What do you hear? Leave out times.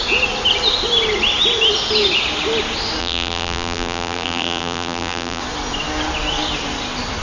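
Wild birds singing in bouts of high chirping.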